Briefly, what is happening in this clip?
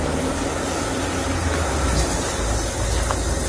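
Silicone spatula stirring mayonnaise and herbs in a glass bowl.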